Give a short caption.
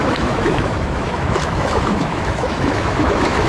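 Seawater washing and splashing around shoreline rocks: a steady rushing noise with a few faint ticks.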